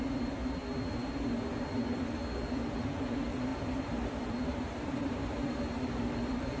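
Steady, loud background machinery drone with a strong low hum and no pauses, plus a faint thin high tone that fades out about halfway through.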